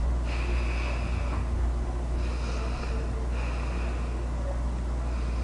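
A boy breathing heavily in and out through his nose: about five long, noisy breaths roughly a second apart. A steady low hum runs under them.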